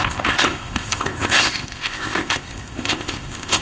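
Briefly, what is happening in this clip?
Irregular clicks and knocks of a hoverboard kart attachment's frame and seat being handled and shifted.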